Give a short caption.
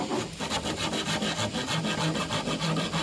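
Handsaw cutting through a green bamboo pole.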